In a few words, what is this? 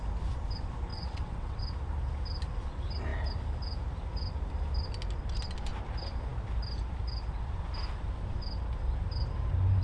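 branches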